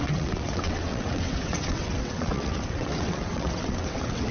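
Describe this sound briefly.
Steady rain with water trickling and dripping on a wet street, a few light ticks scattered through it.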